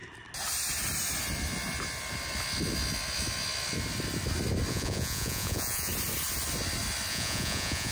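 A few footsteps on gravel for about a second, then a steam locomotive standing in the station with a loud, steady hiss of steam over an uneven low rumble. The hiss swells twice, near the middle and again near the end.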